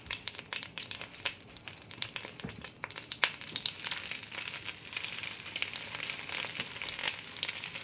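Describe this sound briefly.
Hot oil crackling and popping in a cast-iron Dutch oven.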